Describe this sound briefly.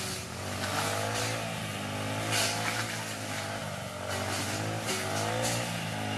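Backpack brush cutter engine running throughout, its pitch rising and falling as the throttle is worked, with repeated sharp ticks and clatter as the blade strikes brush and stems.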